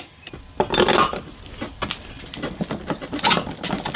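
Irregular knocks, clicks and rustling from handling the minibike's front wheel and parts during assembly, with the loudest clunk about a second in.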